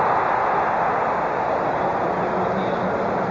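Football stadium crowd cheering during a running play, a steady wash of crowd noise heard through the TV broadcast audio, easing slightly toward the end.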